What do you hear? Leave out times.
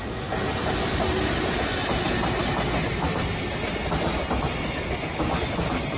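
Long JR Freight container train passing, its wagon wheels clacking over rail joints in a steady, regular rhythm of paired beats over a continuous rumble.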